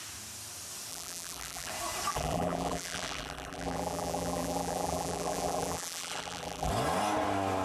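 BMW M2 Competition's S55 twin-turbo inline-six, on the stock exhaust with an aftermarket VRSF downpipe, starting up about two seconds in with a loud flare and settling to a steady fast idle. Near the end it is revved, the pitch sweeping up sharply and holding high.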